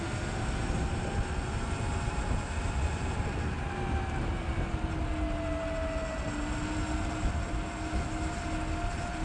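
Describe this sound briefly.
Sur-Ron electric dirt bike's motor whining while riding, its pitch slowly rising and falling with speed, over steady wind and road rumble.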